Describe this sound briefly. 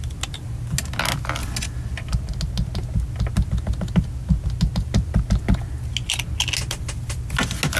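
Scattered light plastic clicks and taps from stamping tools being handled: a small ink cube inking a stamp and the hinged lid of a MISTI stamp-positioning platform being closed and pressed down.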